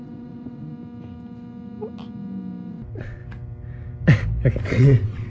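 Steady electrical mains hum with a few faint clicks; about three and a half seconds in, a short, loud, wordless vocal sound breaks in.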